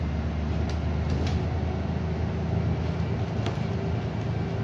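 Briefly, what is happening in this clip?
Interior running noise of a moving bus: a steady drone with a faint whine that drifts slightly in pitch, a low rumble that swells and eases off, and a few brief rattles.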